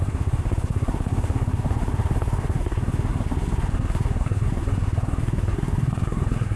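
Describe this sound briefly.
Royal Enfield Bullet 500 EFI's single-cylinder engine running steadily while riding.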